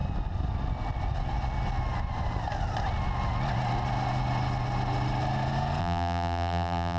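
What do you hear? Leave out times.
Motorcycle engine running under way, its pitch rising and falling several times as it accelerates and eases off, over steady wind and road noise from an onboard camera.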